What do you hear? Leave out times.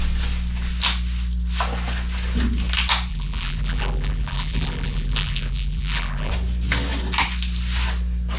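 The fabric head of an Inuit frame drum rustles as it is hauled tight over the wooden hoop. Scattered small clicks and taps run through it, with a few sharper ticks. A steady low hum sounds underneath.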